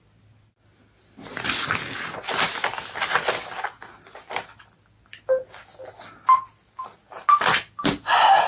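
Rustling of clothing and chair as a person sits down, followed by scattered clicks and knocks with a few short tones. The loudest clatter comes near the end.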